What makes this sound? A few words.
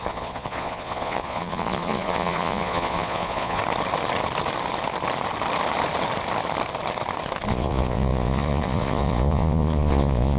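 rain on tent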